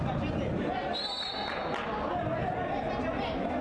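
Players and spectators shouting and talking in a reverberant indoor football hall, with the thuds of a ball being kicked and bouncing. There is a brief high steady tone about a second in.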